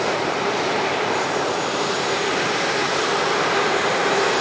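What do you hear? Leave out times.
Boeing 737-500's CFM56-3 turbofan engines running at taxi power as the airliner rolls past: a steady jet roar with a low hum and a thin high whistle.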